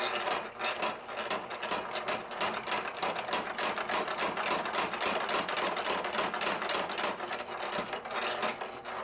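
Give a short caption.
Belt-driven mechanical power hammer running, its ram striking a hot steel hammer head between the dies in a rapid, steady run of blows while the cross peen is forged.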